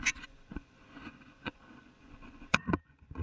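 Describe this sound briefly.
Clattering knocks, bumps and scrapes of a camera being handled and set in place on a rear-loader garbage truck.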